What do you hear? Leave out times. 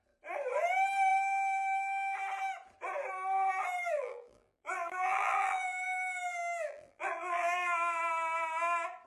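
Siberian husky howling.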